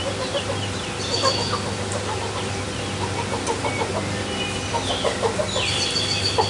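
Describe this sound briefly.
Chickens clucking softly in short runs of low calls.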